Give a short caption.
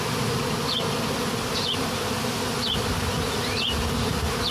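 Honey bees from a colony disturbed by a hive cutout, buzzing in a steady, dense hum.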